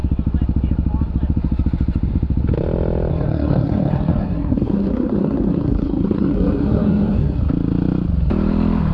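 Yamaha WR250R single-cylinder dirt bike engine idling with a rapid, even beat, then revving up about two seconds in and running under throttle as the bike rides off, its pitch rising and falling.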